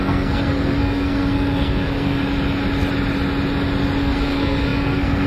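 A steady hum at one constant pitch, like a distant motor running, over an even background hiss.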